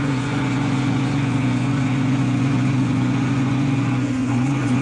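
Tractor engine idling steadily with a deep, even note that wavers slightly about four seconds in.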